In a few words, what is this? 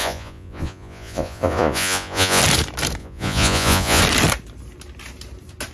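plastic bag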